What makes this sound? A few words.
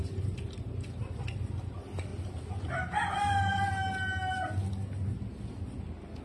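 rooster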